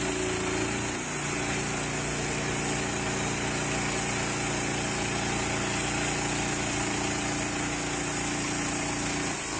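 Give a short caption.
Engine of a homemade bandsaw mill running steadily while milling sally wattle, with a high hiss over the engine note.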